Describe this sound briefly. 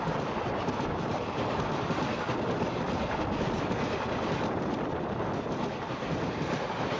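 Deccan Queen's passenger coaches passing close alongside on the adjacent track: a loud, steady rumble of wheels on rail with clickety-clack over the rail joints.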